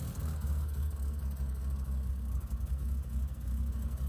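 Ford Escort RS2000's 2.0-litre Pinto four-cylinder engine idling steadily while it warms up.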